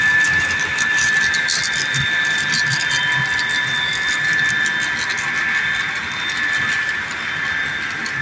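Model freight train running past on layout track: a steady high whine from the model locomotives' motors, with quick irregular light clicking of the wheels over rail joints and switches.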